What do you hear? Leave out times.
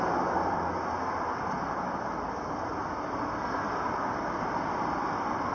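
City street traffic noise: a steady rush of cars driving past on a wide road.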